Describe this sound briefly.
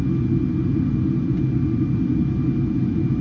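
Steady cabin noise inside a Boeing 777-300 airliner descending on approach: a loud, even rumble of engines and airflow, with a faint steady high tone above it.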